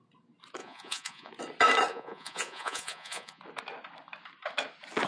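Dishes and cutlery being handled, clinking and clattering in short knocks, with one louder ringing clink about one and a half seconds in.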